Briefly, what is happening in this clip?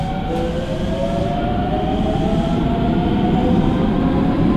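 Hokuso Railway Type 9100 electric train accelerating, heard from inside the car.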